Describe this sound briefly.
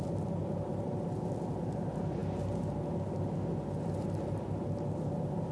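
Steady low drone of a car ferry's engines under way, with the rush of the bow wave breaking along the hull mixed in.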